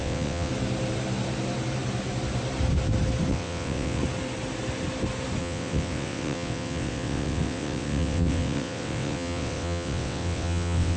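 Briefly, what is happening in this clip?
Electric fan running with a steady hum, broken by a few short handling bumps.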